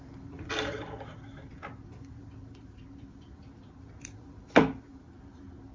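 Yarn rustling as it is drawn through the needlepoint canvas about half a second in, then small embroidery scissors snipping the yarn, with a faint click and then one sharp click a little past four and a half seconds in.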